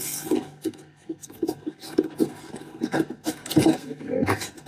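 Cardboard box being closed by hand: a brief scraping rustle of the flaps at the start, then a string of light taps and knocks as the lid is pressed and tucked shut.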